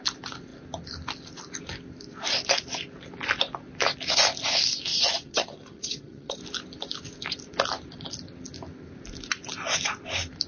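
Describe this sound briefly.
Close-miked eating sounds: a person chewing mouthfuls of rice and butter chicken curry, with wet mouth clicks and smacks coming in quick, irregular runs.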